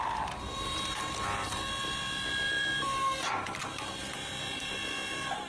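Gardenmaster 5-ton electric log splitter forcing a log onto its wedge: the wood cracks loudly at the start and again about three and a half seconds in as it splits apart, with smaller snaps and creaks between.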